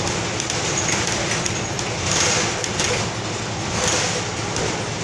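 Cabin noise of a New Flyer XDE40 diesel-electric hybrid city bus under way: steady engine and road noise with rattles, a hissing rush swelling twice.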